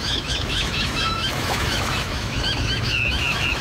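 Birds chattering steadily, a continuous run of short high chirps repeating several times a second.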